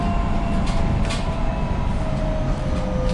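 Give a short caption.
Tokyo Metro 10000 series train heard from inside the car: the whine of its Mitsubishi IGBT inverter-driven traction motors falls slowly in pitch as the train slows, over the steady rumble of wheels on rail with a few scattered clicks.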